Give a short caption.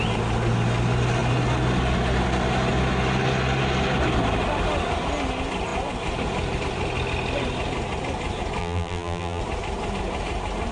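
A vehicle engine running with a steady low hum.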